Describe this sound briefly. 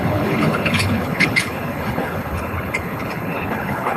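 Light metallic clicks and taps of a screwdriver prying the pad retaining clip off a car's rear brake caliper.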